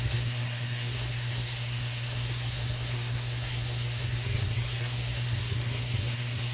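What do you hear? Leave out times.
A steady low mechanical hum with an even hiss over it, unchanging in pitch and level.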